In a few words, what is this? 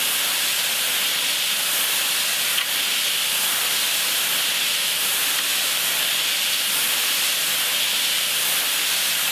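ribbon mixer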